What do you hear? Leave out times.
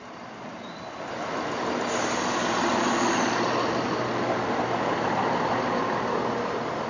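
Class 170 Turbostar diesel multiple unit running past on the rails, its underfloor diesel engines and wheels making a steady drone.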